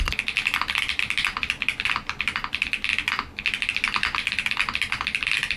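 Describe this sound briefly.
Continuous fast typing on a mechanical keyboard fitted with stock, unlubricated Akko Cream Blue tactile switches and a polycarbonate plate without the silicone pad, giving a super creamy keystroke sound with a few short pauses.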